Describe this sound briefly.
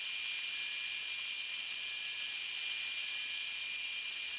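DeWalt router on a CNC machine spinning a surfacing bit across the wasteboard: a thin, steady high-pitched whine with hiss.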